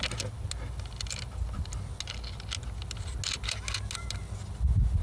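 Small metallic clicks and taps of a battery cable's ring terminal and terminal hardware being handled on a 12-volt deep-cycle battery post, scattered, with a quick run of clicks a little past the middle and a low thump near the end.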